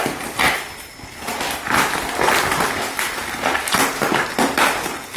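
Black plastic packaging crinkling and rustling in irregular bursts as it is pulled open by hand.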